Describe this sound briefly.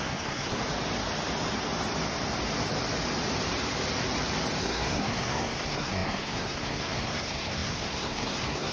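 Ornamental waterfall pouring down a rockwork wall and splashing into a pool: a steady rush of falling water.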